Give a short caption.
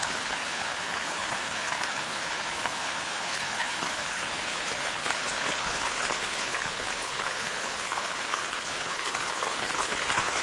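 Steady rain falling, an even hiss of drops that holds without a break.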